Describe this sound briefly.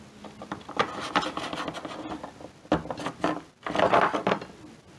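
Small plastic toy figures tapping, clicking and scraping against a plastic playset base as they are picked up and moved by hand, in irregular clusters of ticks with short stretches of rubbing.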